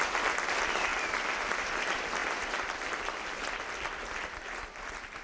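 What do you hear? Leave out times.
Audience applauding.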